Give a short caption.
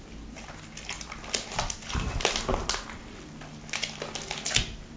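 Pink slime made with glue and body lotion being squished, kneaded and stretched by hand, giving irregular sticky crackles and wet clicks, a few louder pops among them.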